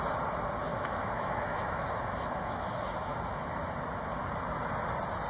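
Three short, high-pitched squeaky calls from a young owl, spaced about two and a half seconds apart over a steady background hiss, the last one the loudest.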